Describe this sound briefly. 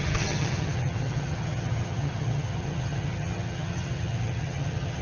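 Factory machinery running.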